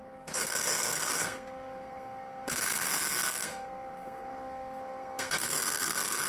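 Wire-feed welder laying three short tack welds on 14-gauge steel square tubing, each about a second of loud, steady arc crackle. A faint steady hum runs between the tacks.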